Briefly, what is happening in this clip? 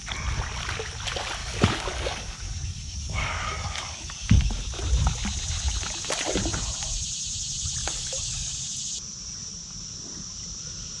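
Knocks and water sloshing around a fishing kayak.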